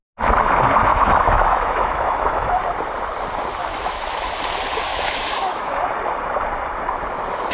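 Water rushing steadily down a shallow waterfall cascade, a little louder for the first second or so.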